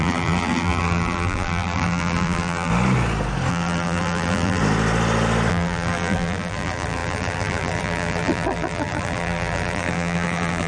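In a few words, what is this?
truck engine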